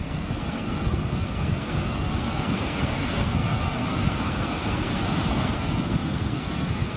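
Surf breaking and washing up a sandy beach, under strong wind buffeting the microphone with a steady low rumble.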